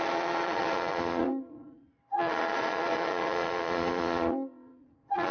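Air-powered train horn sounding three blasts, two long ones of about two seconds each and a short one near the end. Several notes sound together as a chord, and each blast trails off on a lower tone as it dies.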